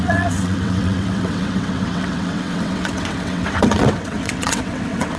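Steady low hum of a vehicle idling. About three and a half seconds in comes a loud double thump, followed by a few sharp clicks.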